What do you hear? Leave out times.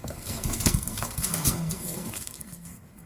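Pug puppies making short low grunts as they move about in a plastic kiddie pool, with scattered clicks and scratches of paws and claws on the plastic.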